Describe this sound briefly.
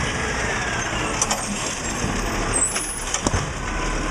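Peterbilt 320 refuse truck with a Wayne Curbtender automated side-loading body at work: its engine and hydraulics whine up and down in pitch several times as the arm cycles, with clanks and hisses of air.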